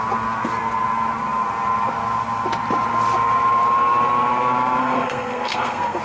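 A steady humming tone with a slight waver, with a few sharp clicks near the end as the parts of a power window motor are handled and fitted together.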